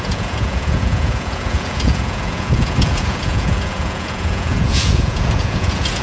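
Isuzu Cubic city bus's V8 diesel engine running as the bus drives along, a deep rumble heard from inside the cabin, with small rattles and a short hiss about four and a half seconds in.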